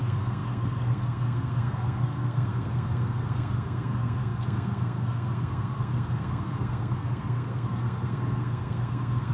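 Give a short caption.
Outdoor arena ambience under a steady low hum, with faint background voices and a few sharp clicks.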